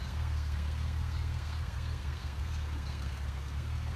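Off-road vehicle engine running with a steady low drone, under an even rushing noise like flowing water.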